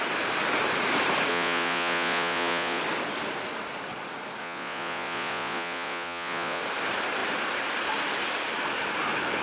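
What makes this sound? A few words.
ocean waves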